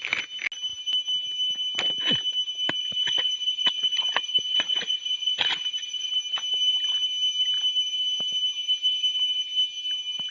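Steady high-pitched drone of forest insects, over irregular wet clicks and squelches of a bare hand digging into waterlogged mud.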